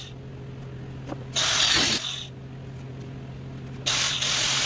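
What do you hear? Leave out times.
Angle grinder with a thin cut-off wheel cutting through the sheet steel of a 1953 Chevy truck cab in three stretches.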